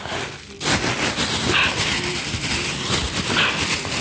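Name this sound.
plastic bag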